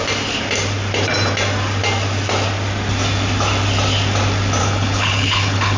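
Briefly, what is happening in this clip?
Metal hand tools, scissors and a knife, clinking and knocking on a stone worktable as pieces of tyre rubber are handled.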